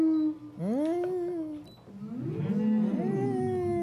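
A woman's drawn-out closed-mouth "mmm" of enjoyment while she chews a bite of tart. There are three long hums, rising and falling in pitch, with the last and longest from about two seconds in to the end.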